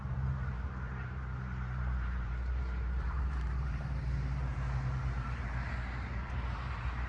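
Vehicle engine idling steadily: an even, low hum that holds throughout.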